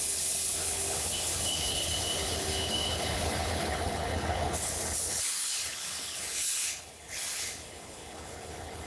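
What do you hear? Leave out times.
Canadian Pacific freight train's diesel locomotives rolling slowly past at close range: a steady low engine rumble under a loud hiss.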